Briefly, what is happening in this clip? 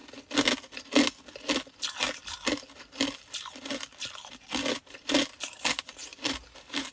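Chunks of hard ice crunching between teeth as they are bitten and chewed.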